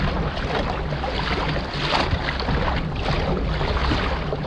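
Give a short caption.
Wind rumbling and buffeting the microphone, with water splashing and lapping around a kayak on the sea.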